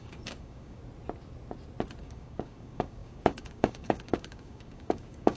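Dry-erase marker on a whiteboard: a series of short, sharp taps as the tip strikes and lifts off the board while characters are written. The taps start about a second in and come faster and louder in the second half.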